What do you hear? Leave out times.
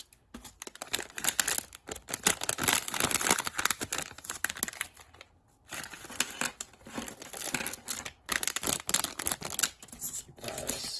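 Crinkling and rustling of a plastic LEGO Minifigures blind bag being handled and torn open.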